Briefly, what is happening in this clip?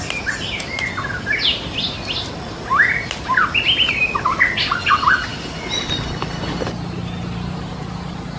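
Small birds chirping, giving quick runs of short twittering calls in bursts through most of the stretch.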